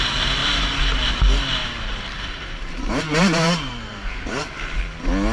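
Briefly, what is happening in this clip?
Two-stroke motocross bike engine racing, revving up and dropping back again and again as the rider works the throttle and shifts through the gears, heard from the rider's helmet camera with a low wind rumble underneath.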